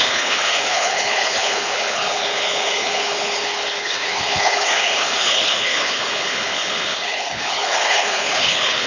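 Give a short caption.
Alan Truman hot-air blow brush running steadily as it is drawn through wet hair.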